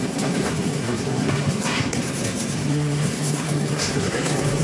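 Sandpaper rubbed by hand over the painted steel of a tractor wheel plate: a steady scratchy rubbing in back-and-forth strokes.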